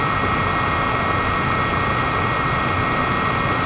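Steady background hiss with a faint constant high whine: room tone and recording noise.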